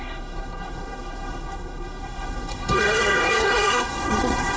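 Car horn sounding once, a single steady blast held for about a second, starting about three seconds in, over a steady low rumble of road noise.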